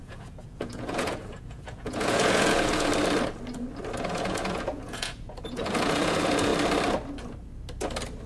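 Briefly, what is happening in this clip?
A domestic sewing machine fitted with a walking foot stitches a binding strip through thick quilted layers.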